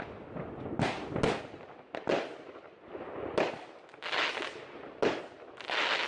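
Fireworks going off overhead: about six sharp bangs, roughly a second apart. Between the later bangs come two short stretches of hissing, about four and five and a half seconds in.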